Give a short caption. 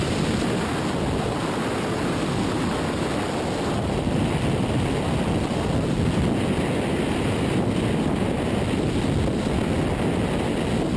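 Loud, steady rush of freefall wind buffeting a skydiver's helmet-camera microphone.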